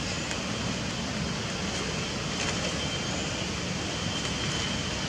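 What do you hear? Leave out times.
Steady outdoor background noise with a faint high steady tone running through it.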